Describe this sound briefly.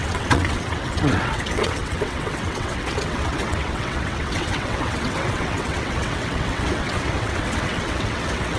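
Steady rain falling, with scattered sharp ticks of individual drops striking nearby surfaces.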